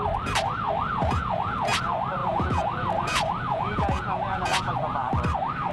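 Ambulance siren in fast yelp mode, rising and falling about three times a second, heard from inside the ambulance over the engine and road rumble, with a few knocks from the ride.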